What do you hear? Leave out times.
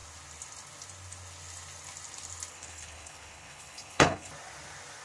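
Potato-dough snacks deep-frying in hot oil in a kadhai.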